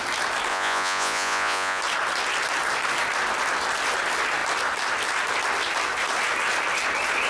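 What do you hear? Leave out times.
Audience applauding.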